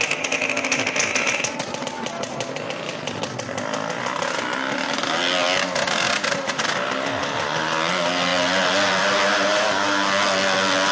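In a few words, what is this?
motorcycle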